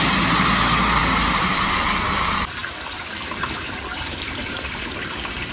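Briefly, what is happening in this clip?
Snowy street ambience in three abruptly cut stretches. First comes a steady rush like running canal water, with a car driving on snow.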